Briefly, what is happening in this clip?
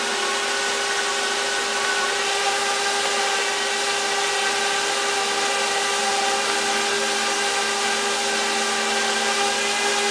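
A small electric motor whirring steadily, with several constant tones held throughout and a steady hiss beneath.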